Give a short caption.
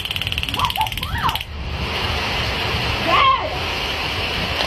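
Indistinct voices during a struggle on the ground, over a steady rush of noise.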